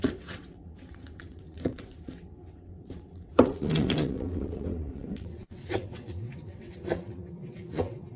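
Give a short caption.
Celery being cut with a chef's knife on a wooden cutting board.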